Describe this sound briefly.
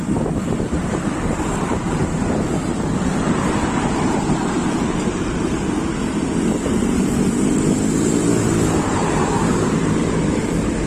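Wind rushing over the microphone of a phone on a moving bicycle, mixed with road traffic noise.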